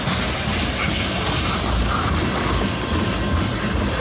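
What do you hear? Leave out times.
Freight train tank cars rolling past, their wheels clicking over the rails.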